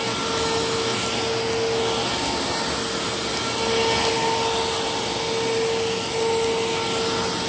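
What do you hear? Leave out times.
Cordless stick vacuum with its powered brush roll on, running over carpet: a steady motor whine over the hiss of suction airflow, swelling and easing slightly as the head is pushed about.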